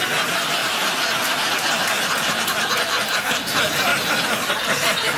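Studio audience laughing, a steady crowd laugh that holds for several seconds in reaction to a punchline.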